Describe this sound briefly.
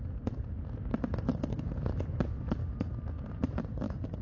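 Aerial fireworks display.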